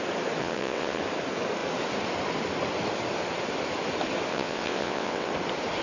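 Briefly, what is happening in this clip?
Fast river current rushing over a rock bar.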